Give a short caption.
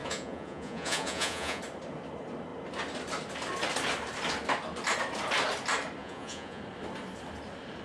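Cab interior of a VR Dm7 diesel railcar rolling slowly on a rough, grass-grown branch line: the diesel engine and running gear make a steady drone.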